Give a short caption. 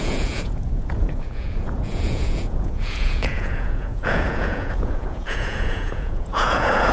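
Wind rumbling on the camera microphone.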